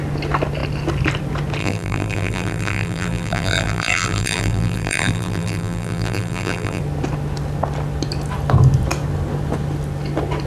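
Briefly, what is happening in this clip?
Close-miked eating: chewing and crunching, with a fork and spoon clinking and scraping on ceramic plates in a few sharp clicks, over a steady low hum.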